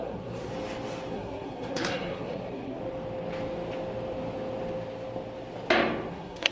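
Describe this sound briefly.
Low steady hum with a couple of clicks.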